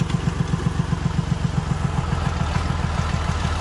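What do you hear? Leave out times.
Tractor engine running with an even, rapid firing beat.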